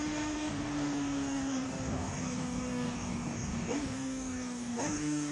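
Motorcycle engine running at a steady speed while riding, its pitch sinking slowly, with two brief throttle blips about three and a half and four and a half seconds in. Wind rush on the microphone runs under it.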